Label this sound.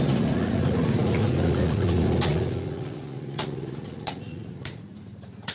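vehicle engine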